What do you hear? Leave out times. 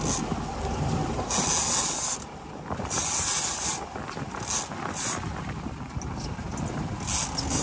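Game-fishing reel's drag buzzing out line in a string of short bursts as a hooked fish runs, over the low rumble of the boat and sea.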